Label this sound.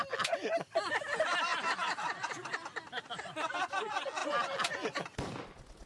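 commotion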